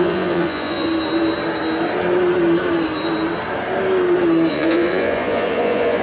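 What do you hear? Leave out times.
Dirt Devil Multi-Surface Total Pet+ upright vacuum running on a rug, with a high motor whine and a low hum that wavers as it is pushed back and forth.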